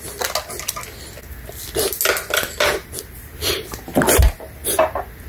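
Scattered clicks, taps and rustles of hands handling an e-bike's battery pack and its wiring in the plastic frame compartment, with a dull thump about four seconds in.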